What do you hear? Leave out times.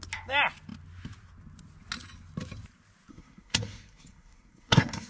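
Hatchet splitting kindling.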